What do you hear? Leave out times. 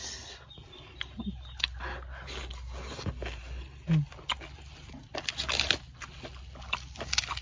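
Close-up eating and food-handling sounds: fingers squishing wet food in a bowl, lettuce leaves being torn, and chewing, heard as many short, irregular crunches and crackles.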